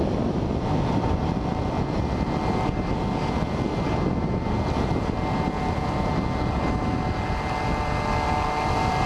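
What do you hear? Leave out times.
Wind buffeting the onboard camera microphone of an Airfield Extreme Surfer 2400mm RC glider in flight, with the steady whine of its electric motor underneath.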